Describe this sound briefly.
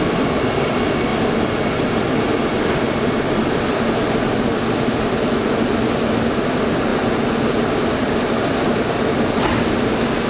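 Steady running noise inside a Bombardier AC09B metro car, a mix of wheel rumble and air-conditioning hiss.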